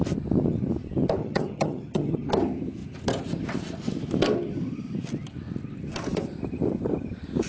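Downspout elbow being worked loose and pulled off by hand: repeated knocks, clatters and scraping of the pipe sections against each other.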